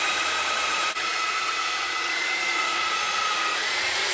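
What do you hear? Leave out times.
Mafell Z5EC portable electric band saw running under load as it cuts a curved arch through a thick timber beam. It is a steady motor-and-blade whine whose pitch dips and recovers slightly as the cut loads it.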